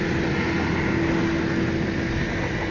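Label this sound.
vehicle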